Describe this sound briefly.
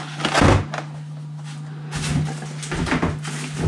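A cardboard card box being cut open with a knife and its clear plastic insert handled: bursts of scraping, rustling and crinkling of cardboard and plastic.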